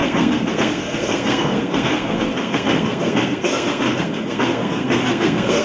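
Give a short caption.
Church brass band with drums playing: a steady drum beat over a dense, blurred wash of brass.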